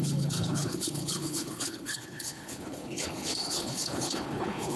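Garlic cloves rubbed back and forth on a small hand grater, giving a quick run of short scraping strokes, several a second.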